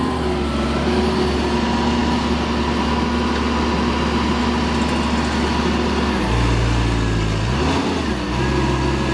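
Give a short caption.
Yale 5,000 lb forklift's propane-fuelled Mazda engine running, its speed stepping up and down again and again as the mast hydraulics raise and lower the forks.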